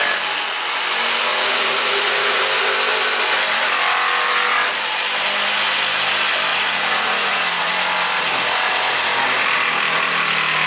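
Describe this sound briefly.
Corded jigsaw cutting a circle through the wooden slats of a table top. The motor runs steadily, its pitch shifting as the blade loads up and eases off, with a few brief dips in the sound.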